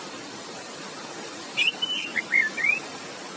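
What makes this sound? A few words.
thrush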